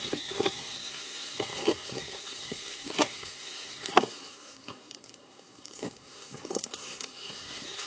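A spinning reel being cranked during a jig retrieve, with irregular sharp taps and knocks as the rod and reel are handled in a small inflatable boat. A faint steady hum sits underneath.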